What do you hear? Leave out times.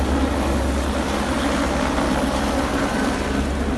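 Police helicopter flying overhead, its rotor beating steadily over a dense, continuous engine and rotor roar.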